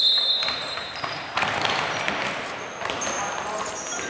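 A referee's whistle blows one steady blast of about a second to start the dodgeball opening rush. Then come players' footfalls and sneaker squeaks on the hardwood court, with voices calling.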